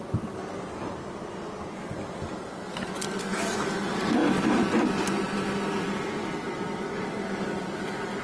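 Honeybees buzzing in an open hive, a steady hum that swells louder about halfway through as the top cover comes off.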